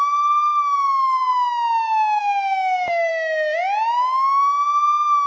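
Police siren wailing in a slow up-and-down pitch sweep. It climbs, slides down for about three seconds, then sweeps quickly back up about three and a half seconds in before starting down again.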